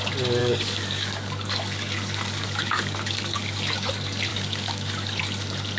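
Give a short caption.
Water trickling and hissing from a leaking PVC ball valve fitted on a pressurised pond bottom-drain purge pipe; the leak is a sign of a badly seated O-ring.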